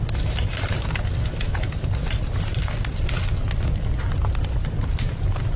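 Wood fire crackling in a brick fireplace: frequent small pops and snaps, a dense flurry of crackles about a second in and one sharp pop near the end, over a steady low rumble.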